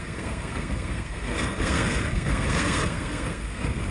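Wind buffeting the microphone with a low rumble, over the wash of floodwater around an inflatable rescue boat.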